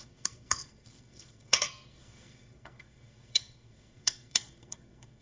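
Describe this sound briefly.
A fork mashing and stirring egg yolk and pesto in a stainless steel bowl, its tines clinking and scraping against the metal.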